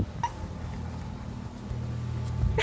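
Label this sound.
cat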